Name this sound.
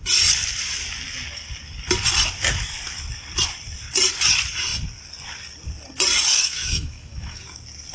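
spatula and wok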